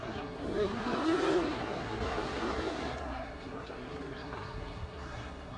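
A car engine revving, its pitch rising about a second in, then running on under a steady background of noise.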